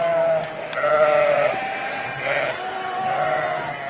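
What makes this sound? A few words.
sheep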